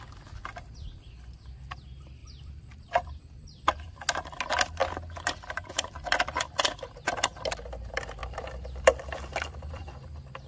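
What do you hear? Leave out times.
A plastic drink bottle being handled and its screw cap taken off while hands work through grass.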